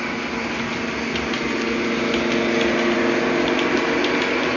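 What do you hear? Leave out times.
Model railway locomotive running on the layout.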